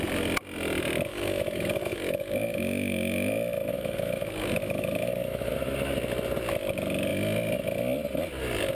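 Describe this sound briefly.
Dirt bike engine revving up and down as it is ridden over a rough trail.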